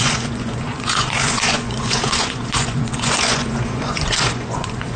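A man biting into and chewing a slice of pizza close to the microphone, short wet mouth noises coming irregularly about every half second. A faint steady low hum runs underneath.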